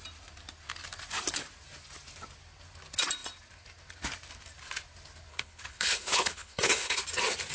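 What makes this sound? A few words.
handling noise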